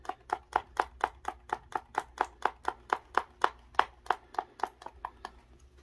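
Fast, even tapping, about five taps a second for some six seconds, as green flocking is tapped out of its container onto glued terrain. A single dull thump comes near the end.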